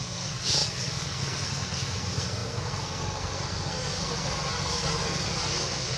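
Steady low rumble and hiss of outdoor background noise, with one short click just under a second in.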